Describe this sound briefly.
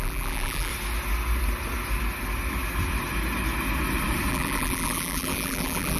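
A small car driving past close by.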